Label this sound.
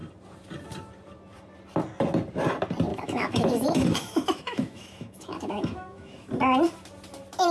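baking dish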